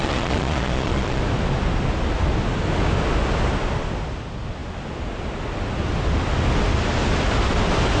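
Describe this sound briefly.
Hurricane-force eye-wall wind blowing hard and buffeting the microphone.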